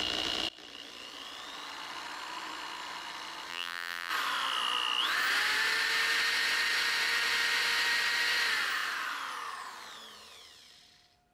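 A DeWalt electric sander powered from a CyberPower UPS running on battery: its motor starts up about four seconds in, runs steadily with a whine, then slows and stops near the end, showing the UPS's replacement batteries can carry the load. A steady UPS warning beep sounds for a moment at the start.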